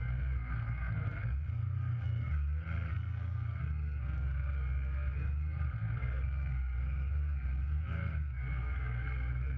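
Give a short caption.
Yamaha YXZ1000R side-by-side's three-cylinder engine running under load inside the cab, the revs rising and falling as it is driven.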